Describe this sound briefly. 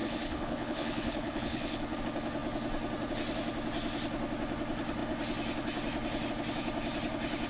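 A motor or engine running at a steady hum throughout, with bursts of hissing laid over it.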